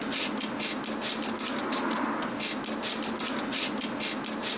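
Scissors cutting through 150-grit dry sandpaper in a quick run of short, crisp snips, about three or four a second.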